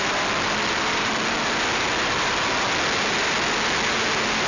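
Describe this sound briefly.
Yamaha YZF-R1 inline-four engine heard from on board.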